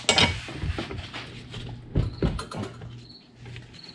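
Metal hand tools (a combination wrench and a ratchet) clinking and clicking against a Nissan VG30DE oil pump as its 24 mm pressure-relief valve plug is worked loose. The sound is a run of irregular short metallic clicks and knocks, loudest just after the start and again about two seconds in.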